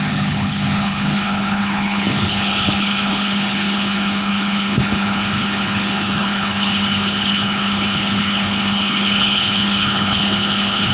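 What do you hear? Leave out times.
Aquarium pump humming steadily, with a hiss of water and bubbles over it and a few sharp clicks.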